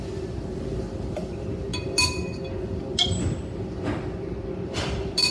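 Metal spoon clinking against a stainless steel pot while stirring: three sharp, ringing clinks, the first a little over one and a half seconds in and the loudest, over a steady low hum.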